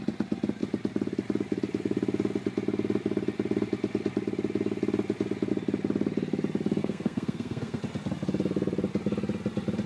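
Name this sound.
motorcycle engine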